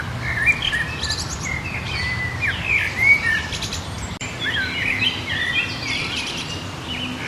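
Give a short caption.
Several small birds chirping and calling in the trees, with a few short high trills.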